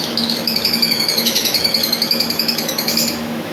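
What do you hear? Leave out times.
Cockatiel calling.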